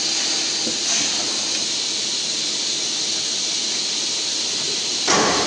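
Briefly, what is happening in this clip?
Factory machine noise from an injection-molding machine and its pneumatic pick-and-place robot: a steady hiss of air with scattered clicks and knocks.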